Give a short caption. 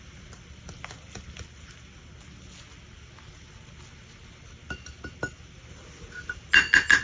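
A stainless steel measuring cup clinking against a ceramic bowl as powder is tipped out. There are a few light clicks.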